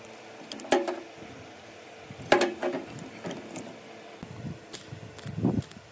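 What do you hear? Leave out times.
Metal clinks and knocks from handling a steel cooling fan and TIG welding torch on a steel plate bench, over a steady hum.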